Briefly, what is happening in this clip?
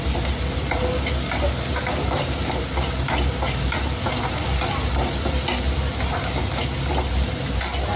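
Noodles being stir-fried in a pan: a steady sizzle with frequent clicks and scrapes of a spatula against the pan.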